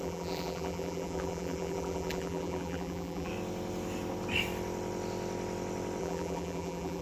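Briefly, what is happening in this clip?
A steady, even mechanical hum.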